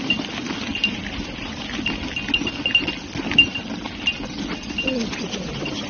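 Bicycle tyres rumbling over a rough dirt-and-gravel track, with a small bell jingling in short rings about a dozen times as the bike jolts over bumps, most of them between two and four seconds in.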